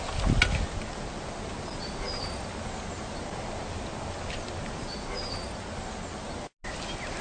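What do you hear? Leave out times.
Steady outdoor background hiss with a few faint, short bird chirps.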